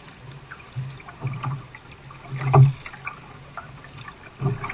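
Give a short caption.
Double-bladed paddle strokes on sea water from a canoe.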